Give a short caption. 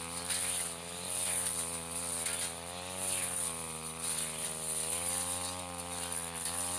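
Backpack brush cutter engine running under load, its pitch wavering as the blade works through thick grass.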